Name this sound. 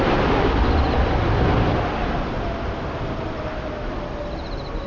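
jet airliner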